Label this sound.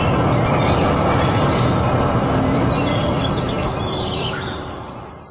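garden ambience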